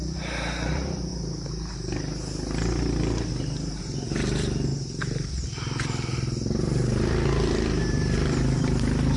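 Motorcycle engine, likely the Honda XRM 125's small single-cylinder four-stroke, running as the bike climbs the trail. It grows steadily louder as it approaches, most of all in the last few seconds.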